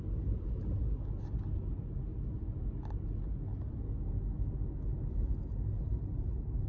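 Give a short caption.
Car engine and tyre rumble heard from inside the cabin while driving.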